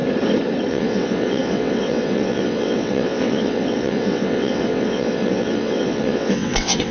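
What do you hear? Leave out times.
Steady rushing roar of a cooking stove's burner under a wok.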